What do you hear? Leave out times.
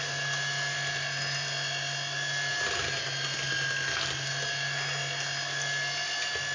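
Electric kitchen mixer beating butter for icing.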